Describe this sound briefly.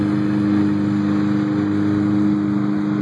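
A motor or engine running steadily at a constant pitch, an even hum with no change in speed.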